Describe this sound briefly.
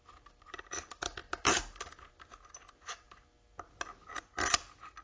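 Steel case bolts being set into the bolt holes of a Dana Powr-Lok differential case and turned in by hand: a series of light metallic clinks and scrapes, about seven separate bursts.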